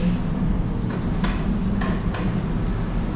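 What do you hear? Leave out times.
Steady low drone of a car ferry's machinery heard inside a passenger deck, with scattered light clicks and clinks.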